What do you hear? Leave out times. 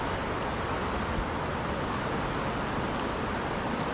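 Merced River rushing past the rocky bank, a steady, even roar of fast water, the river running high with snowmelt.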